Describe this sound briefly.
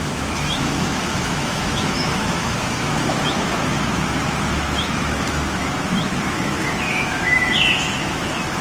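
Outdoor ambience.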